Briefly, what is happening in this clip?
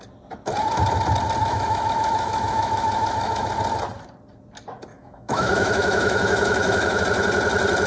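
Brother Pacesetter electric sewing machine stitching in runs.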